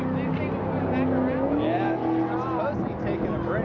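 Crowd chatter, with a steady engine drone from a passing motor vehicle underneath that dips slightly in pitch, then climbs back up about two seconds in.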